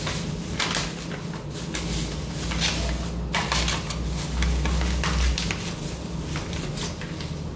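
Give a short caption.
Plastic bag crinkling and rustling in irregular bursts as it is handled. A steady low hum runs underneath.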